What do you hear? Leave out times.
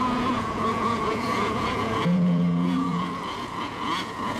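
Radio-controlled racing boat engines running at speed on the water: a steady high engine note with overtones.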